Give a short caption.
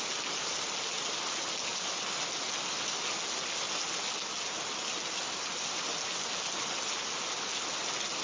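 Steady rain pattering on window glass, dense and even.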